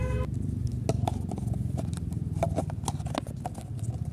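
Handling a paper cup of instant noodles: a plastic fork and a paper lid clicking and tapping against the cup. Light scattered clicks, then two sharper knocks near the end, over a low steady rumble.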